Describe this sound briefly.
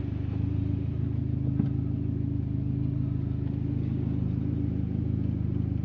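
Dodge Neon SRT-4's engine running steadily, heard from inside the cabin.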